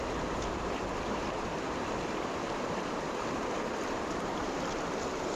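River water rushing steadily, an even wash of current noise.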